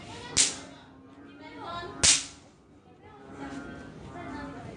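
Snap pops (bang snaps) thrown down onto paving, each going off with a sharp crack: one about half a second in, another a little after two seconds, and a third at the very end.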